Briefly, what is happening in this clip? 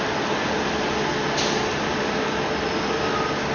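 Steady jet-engine noise from an airliner at taxi idle.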